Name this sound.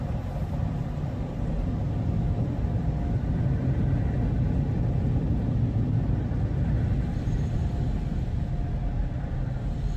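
car wash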